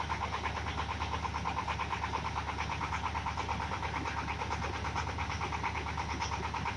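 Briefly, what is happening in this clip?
Small diesel engine on a corn sheller machine, running steadily with a fast, even clatter.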